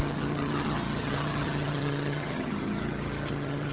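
A small engine running steadily at a constant speed, an even unbroken hum.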